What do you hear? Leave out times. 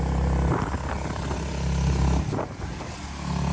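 Motorcycle engine running steadily as the bike rides along a road, with heavy wind rumble on the microphone.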